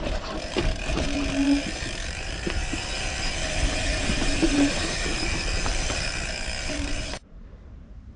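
Gravel bike riding over a stony trail: steady tyre noise with scattered knocks and rattles from the bike. The noise cuts off suddenly about seven seconds in.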